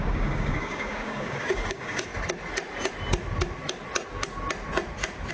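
Quick, evenly spaced light metallic taps, about four a second, starting a couple of seconds in: a small hammer tapping a sewing machine's metal hook race (naal) to reshape it so it seats properly.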